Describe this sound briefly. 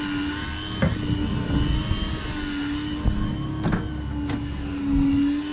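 Electric fishing reel winding in line under the load of a hooked fish, a steady motor whine that wavers slightly in pitch.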